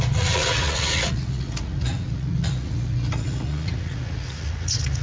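Steady low engine-like rumble with a few sharp clicks of hand tools on the engine being reassembled, and a short burst of noise about half a second in.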